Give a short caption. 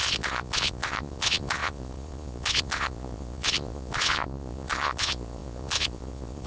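Rapid, irregular rifle fire from shooters aboard a helicopter: about twenty sharp shots, some in quick pairs and clusters, over the steady low drone of the helicopter.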